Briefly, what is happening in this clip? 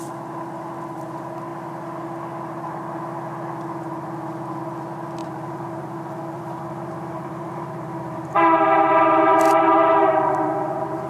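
Air horn of an approaching diesel freight locomotive.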